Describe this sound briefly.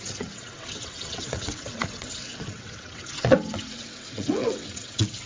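Tap water running steadily into a sink onto cooked egg noodles in a plastic colander as they are rinsed.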